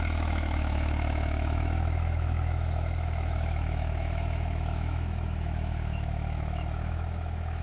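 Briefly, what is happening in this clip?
Eicher tractor's diesel engine running steadily under load as it pulls a tillage implement through a wet, muddy field.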